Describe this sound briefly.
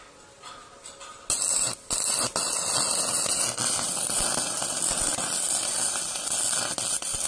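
Lotus inverter welding machine set to 150 amps, its arc cutting through 18 mm steel.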